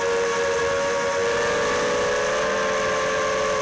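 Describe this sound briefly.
FPV quadcopter's brushless motors and propellers whining, picked up by the onboard action camera.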